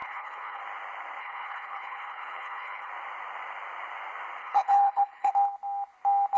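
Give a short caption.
Shortwave receiver hiss and static on 9996 kHz with the RWM transmitter off.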